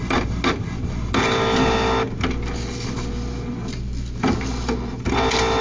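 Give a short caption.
Canon Pixma MG3220 inkjet printer printing a page.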